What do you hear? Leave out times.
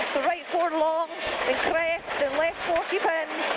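Ford Focus WRC rally car's engine running hard at speed on gravel, its pitch rising and falling with the throttle and gear changes, with stones and gravel rattling against the car in rough spells. It is heard through the crew's intercom.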